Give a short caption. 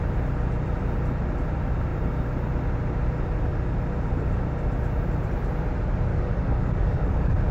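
Steady low rumble of an idling diesel train.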